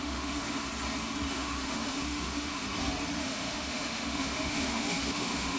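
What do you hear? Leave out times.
Steady hiss of steam venting from a live steam locomotive, over a low rumble.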